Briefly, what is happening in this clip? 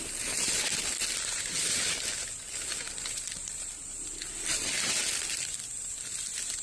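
Dry fallen leaves crunching and rustling in irregular bursts, as they are stepped on and disturbed in the leaf litter.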